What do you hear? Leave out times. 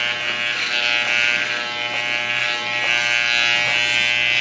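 Corded electric hair clippers with a guard comb buzzing steadily as they trim the hair around a boy's ear and the side of his head.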